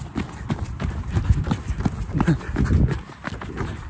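Quick, irregular footfalls of a person running on a dirt road, with jostling thumps on a handheld phone carried by the runner. A couple of brief voiced sounds come just past halfway.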